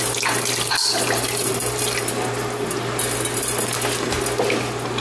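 Milk pouring from a measuring cup into a pot of hot soup, then a wooden spoon stirring through the liquid, with a few light knocks.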